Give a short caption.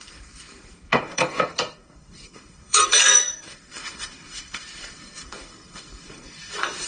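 Metal tools and parts being handled, giving a few short knocks and clinks.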